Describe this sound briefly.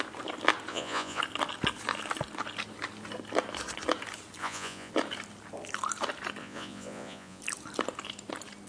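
Close-miked eating sounds: chewing cheese-topped spicy instant noodles and biting into a skewered fish stick, with many small crunchy clicks.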